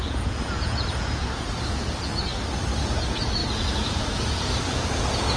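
Trackside outdoor ambience: a steady low rumble with small birds chirping faintly now and then.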